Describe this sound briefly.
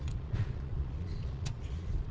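Steady low rumble with scattered light clicks and knocks at uneven intervals.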